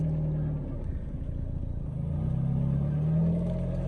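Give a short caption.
Car engine running at low speed as the car rolls its tyre over objects, its note rising and falling several times.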